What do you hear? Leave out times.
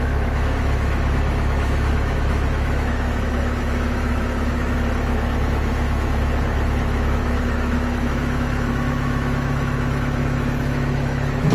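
Kubota DC70 combine harvester running steadily on its test run, a dense, even machine drone from its engine and threshing drives.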